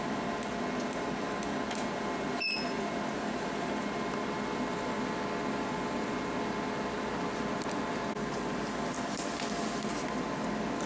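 2007 Alma Harmony laser console running with a steady machine hum. One short beep comes about two and a half seconds in, and a few faint clicks are scattered through.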